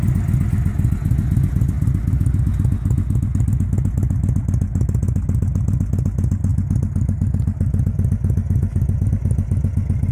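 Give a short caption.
2016 Indian Chief Classic's Thunder Stroke 111 V-twin idling steadily through an aftermarket Freedom exhaust, an even, low-pitched pulsing.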